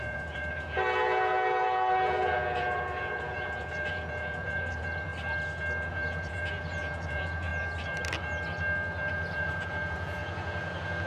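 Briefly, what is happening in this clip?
Grade-crossing bell ringing steadily in a quick, even pulse, while an approaching freight train's diesel locomotive rumble builds.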